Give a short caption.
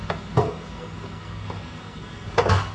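Thin sheet-metal valley pan handled on a Buick 455 engine block.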